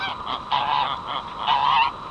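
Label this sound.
goose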